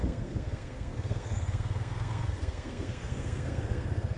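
Motorbike on the move: a steady low rumble of engine and rushing air while riding along a road.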